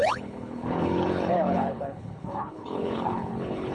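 A quick rising whistle-like glide right at the start, then voices talking indistinctly over a steady low hum.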